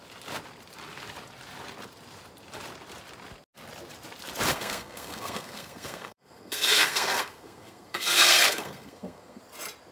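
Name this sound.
shovel scraping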